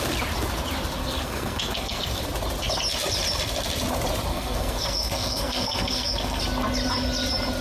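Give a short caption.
Domestic pigeons around a backyard loft: wings flapping as a bird flies about, with scattered bird calls and high chirps in the background.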